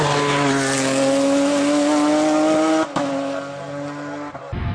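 Gomez GC10 hillclimb race car engine at high revs, its pitch climbing steadily as it accelerates. About three seconds in there is an upshift with a sudden drop in pitch. Near the end the sound changes abruptly to a quieter, deeper rumble.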